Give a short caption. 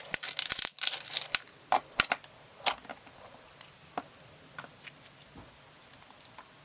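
Thick white slime being squeezed and stretched by hand, crackling and popping with sharp little snaps as air pockets burst.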